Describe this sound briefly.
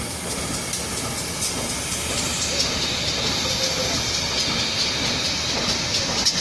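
Diesel-electric locomotive's engine running with a steady low hum under a constant hiss, with faint scattered clicks and cracks throughout.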